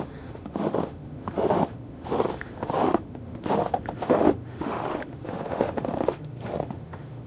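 Footsteps crunching through snow at a steady walking pace, about three steps every two seconds.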